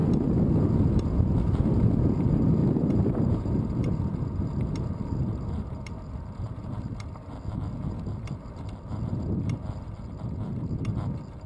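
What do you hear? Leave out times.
Wind buffeting a handlebar-mounted camera's microphone, mixed with the rumble of a bicycle rolling on asphalt.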